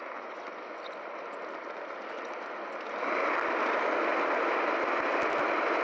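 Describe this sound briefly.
Skateboard wheels rolling on asphalt downhill, a steady rough rumble that grows louder as the board picks up speed.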